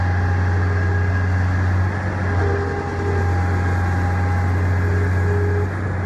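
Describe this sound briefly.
Putzmeister 24Z concrete pump running while pumping concrete.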